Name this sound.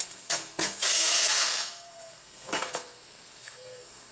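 cordless drill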